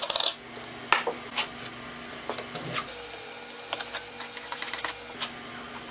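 Light clicks and taps of a metal wood-filler can, its lid and a putty knife as filler is worked into the voids of a plywood board, with a short cluster of clatter just after the start and scattered ticks after that.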